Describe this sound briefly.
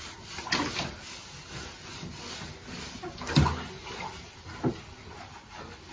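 Bathwater splashing and sloshing in a tub around a large wet malamute as it is rinsed and scrubbed by hand. The sound comes in uneven bursts.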